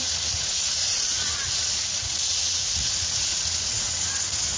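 Meat shashlik and sliced potatoes on skewers sizzling over charcoal on a grill, a steady hiss that swells briefly about halfway through. Wind rumbles on the microphone underneath, and faint voices are heard near the start.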